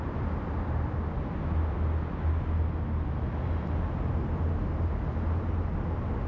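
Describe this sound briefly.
Steady road traffic noise from a busy multi-lane road: a dense wash of many engines and tyres.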